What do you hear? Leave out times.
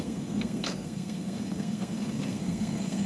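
Miniature railway train running, heard from a riding car: a steady rumble of wheels on the track with occasional sharp clicks.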